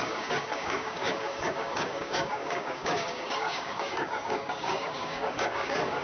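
Hammer blows on a red-hot iron bar being forged into a knife blade: sharp metallic strikes in a steady rhythm of about three a second.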